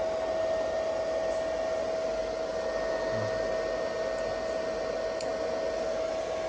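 VEIKONG VFD500 variable frequency drive running, a steady fan-like whir with a steady whine held on one pitch throughout. One sharp click about five and a half seconds in, as the wiring on the control terminal block is handled.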